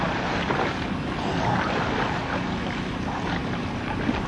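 Steady rumble of a fishing boat's engine, mixed with wind on the microphone and water.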